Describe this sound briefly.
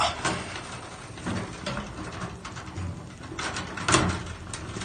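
A plastic twist-on wire nut being screwed by hand onto electrical wires.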